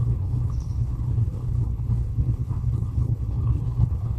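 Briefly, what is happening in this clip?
A steady low hum of room background, with faint, scattered light clicks and taps from a small brush dabbing glitter onto a wet acrylic pour painting.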